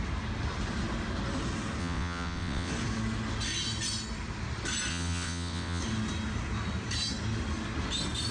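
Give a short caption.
Refrigerated boxcars of a freight train rolling past close by: a steady rumble of steel wheels on rail.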